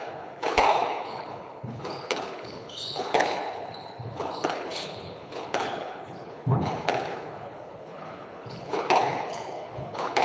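Squash rally: sharp cracks of the ball off rackets and the court walls, about one a second and echoing in the hall, with short squeaks of shoes on the wooden floor.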